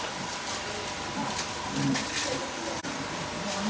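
Steady background noise with a faint steady tone, and a short murmured "mm" from a person about two seconds in.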